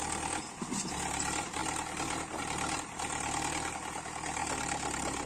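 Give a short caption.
Farm tractor's diesel engine running hard under heavy load as it pulls a soil-filled trolley out of soft sand.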